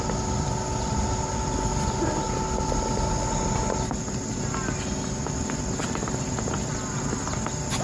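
Steady high drone of insects, with scattered soft clicks and patter from a flock of muscovy and white ducks pecking at moist bran in a feed tray.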